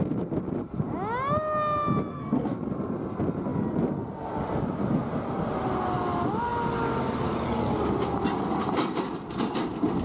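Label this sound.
fire engine siren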